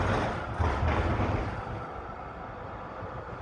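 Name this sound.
tram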